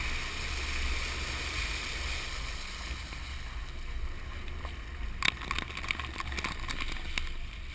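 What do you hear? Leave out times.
Ford F-150's tyres rolling over wet, puddled asphalt, a steady hiss of spray over low road and wind rumble, heard from a camera mounted on the truck's side beside the front wheel.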